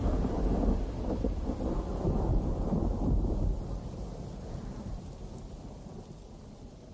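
Rain and thunder ambience: a low rolling thunder rumble over rain noise, fading away slowly.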